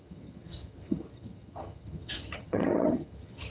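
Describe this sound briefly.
A few short rustles as cut flowers and leaves are handled and set into an arrangement.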